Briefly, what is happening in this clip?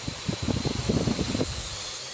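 Parrot AR.Drone 2.0 quadcopter's four brushless motors and propellers whining steadily as it hovers and flies around.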